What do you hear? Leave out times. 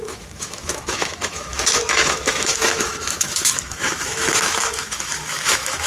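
Plastic courier mailer bag crinkling and rustling as it is cut open with scissors and pulled apart by hand, with a few sharper crackles.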